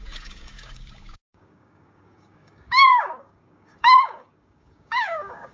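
Water sloshing and splashing around a swimming dog, cutting off about one and a half seconds in. Then a beagle puppy gives three high yipping barks about a second apart, each dropping in pitch at the end.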